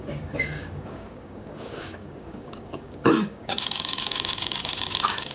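A short burp with a falling pitch about three seconds in, followed by a steady hiss lasting a couple of seconds, amid small eating sounds close to the microphone.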